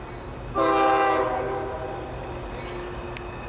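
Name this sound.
train horn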